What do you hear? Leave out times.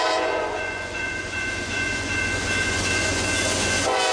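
Diesel freight locomotive horns sounding in long chorded blasts, the last one dropping slightly in pitch as it passes, over the rumble of a moving train.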